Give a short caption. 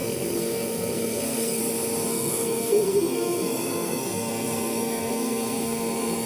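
Hot air rework station blowing steadily over a phone board's CPU pads: an even airflow hiss with a constant fan hum.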